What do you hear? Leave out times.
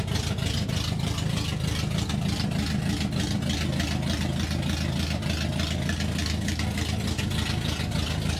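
A loud engine idling steadily with a fast, even pulsing, unbroken throughout.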